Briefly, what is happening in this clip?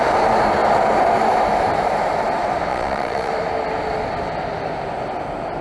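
Road traffic on a wet street heard from a bicycle riding right beside lorries: a steady rushing noise of tyres and engines.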